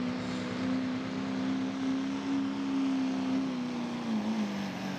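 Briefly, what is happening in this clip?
Chevrolet Silverado 2500HD's Duramax turbo-diesel engine at full throttle, pulling a weighted sled: its pitch is held high and steady with two brief dips.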